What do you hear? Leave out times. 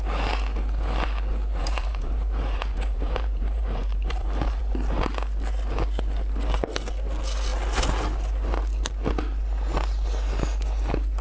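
Close-miked biting and chewing of frosty white ice chunks: a dense, irregular run of sharp crunches and crackles over a steady low hum.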